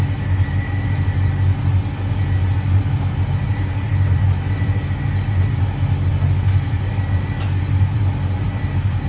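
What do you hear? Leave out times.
Hotpoint Reversomatic 9327 vented tumble dryer running on its low heat setting: a steady low rumble of the motor and turning drum. Faint light ticks come through now and then.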